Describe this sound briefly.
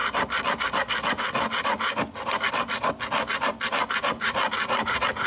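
Fast, rasping metal-on-metal scraping strokes, made by a curved steel blade worked back and forth across a steel blade clamped upright in a wooden board, much like filing.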